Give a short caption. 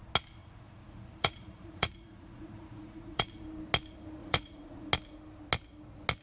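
A hammer striking a metal horseshoe stake, driving it into the ground: about a dozen sharp, ringing metal-on-metal blows. Two pairs of blows come first.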